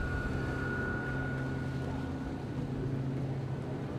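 Boat motor running steadily: a low, even drone with a thin high whine over it that fades out about halfway through.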